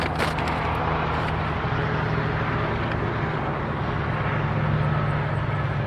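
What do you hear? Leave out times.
Horse's hooves stepping through loose plastic debris, crackling and crunching.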